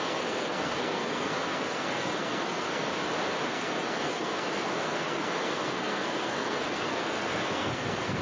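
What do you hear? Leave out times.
Waterfall cascading down a rock face into a pool: a steady, even rush of falling water.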